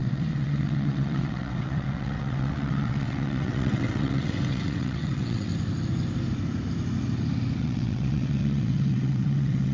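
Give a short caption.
WWII M4 Sherman tank engines running as the tanks drive across a soft, muddy field.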